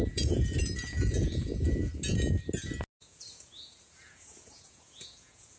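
Wooden rigid heddle loom clattering and knocking as it is worked, cutting off suddenly about three seconds in. Then faint outdoor quiet with a few short bird chirps.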